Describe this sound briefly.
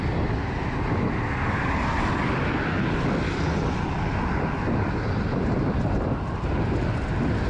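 Loud, steady wind rush buffeting the camera microphone on a moving road bike.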